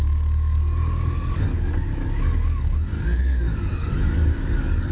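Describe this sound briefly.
Motorcycle engine heard from on board the bike, a Kawasaki 1400GTR touring bike, over a loud low rumble.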